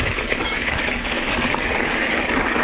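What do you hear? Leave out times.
Mountain bike rolling fast down a rocky, loose dirt trail: a steady rush of tyres on dirt and stones, with rumbling wind on the chest-mounted microphone and scattered short knocks and rattles from the bike over rocks.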